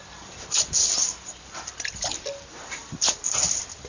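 Water thrown by hand from a bucket and splashing onto a dry earthen courtyard floor, twice: about a second in and again a little after three seconds, with smaller splatters between.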